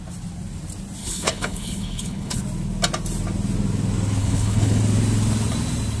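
A vehicle engine running, a low hum that swells to its loudest about five seconds in and then eases off, with a few sharp clicks in the first half.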